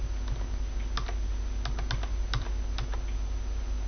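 Computer keys clicking, a handful of separate, irregularly spaced presses as presentation slides are paged through, over a steady low electrical hum.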